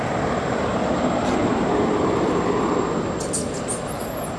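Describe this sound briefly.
Road vehicle passing.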